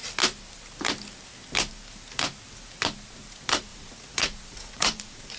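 Rigid plastic card holders clacking together as trading cards are flipped one at a time through a stack, a sharp click about every two-thirds of a second.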